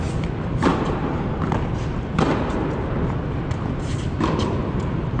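Tennis ball being struck by rackets and bouncing on a hard court during a rally: about four sharp pops, echoing in a large indoor hall.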